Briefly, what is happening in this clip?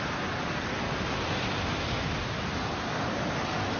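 Ocean surf breaking and washing over the shore: a steady rush of churning white water.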